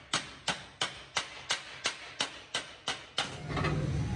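Wooden mallet striking a stainless steel sheet, about three evenly paced blows a second, eleven in all. The blows stop about three and a half seconds in and give way to a steady low hum.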